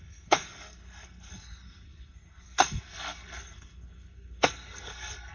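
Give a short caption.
A blade chopping into the fleshy stem of a banana plant.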